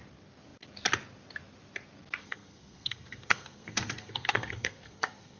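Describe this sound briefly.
Typing on a computer keyboard.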